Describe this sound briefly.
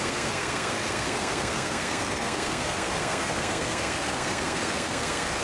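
Small waterfall: thin streams of water falling down a rock face and splashing, a steady, even, high-pitched hiss.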